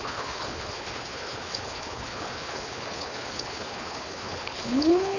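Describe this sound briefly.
Steady rain falling, with a few faint ticks of single drops.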